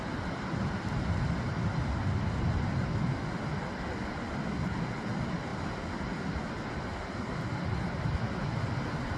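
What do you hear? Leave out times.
Surf breaking and washing up a sandy beach in a steady rush, with a gusting low rumble of wind on the microphone.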